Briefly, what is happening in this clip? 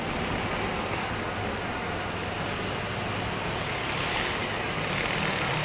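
Busy city street traffic: a steady low hum of vehicles running.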